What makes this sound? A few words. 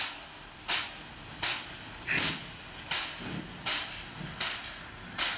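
steam locomotive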